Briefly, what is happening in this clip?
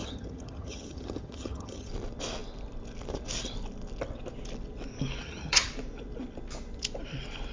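Biting and chewing a piece of corn on the cob, with scattered crunchy clicks.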